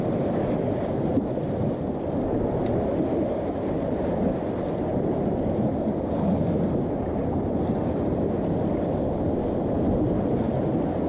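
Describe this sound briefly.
Steady low rushing of wind and sea waves, with wind buffeting the microphone.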